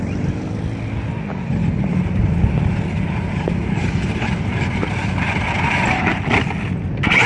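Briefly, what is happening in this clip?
Axial Yeti Score RC trophy truck's electric motor and drivetrain whining as it races over loose dirt, rising and falling in pitch as it speeds up and slows.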